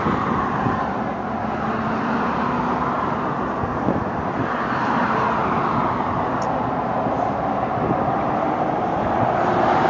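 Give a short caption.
Heavy construction vehicles working.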